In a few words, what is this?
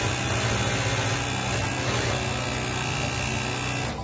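sewing machine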